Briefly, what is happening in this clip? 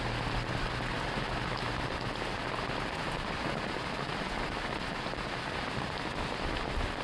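Steady rain falling on forest foliage: an even hiss made up of many fine drop ticks.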